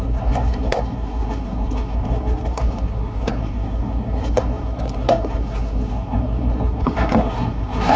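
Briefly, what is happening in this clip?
Cardboard packaging and small parts being handled: scattered light clicks and rustles.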